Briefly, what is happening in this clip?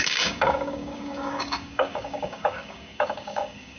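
Light clicks and clinks of small hand tools being handled and set down on a workbench.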